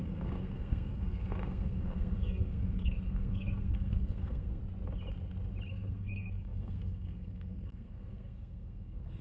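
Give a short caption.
Knocks and clatter of gear being handled aboard a bass boat on its trailer, with short chirps of birds.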